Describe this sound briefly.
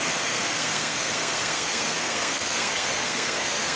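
Steady rain falling on banana leaves, grass and a puddled yard: an even, unbroken hiss.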